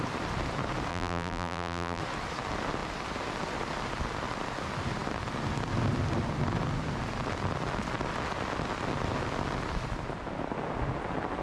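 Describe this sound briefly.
Rain falling steadily in a dense, even hiss.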